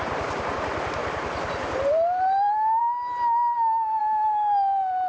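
A loud rushing noise for about two seconds, then one long wailing cry from a child that rises in pitch and slowly falls again over about four seconds.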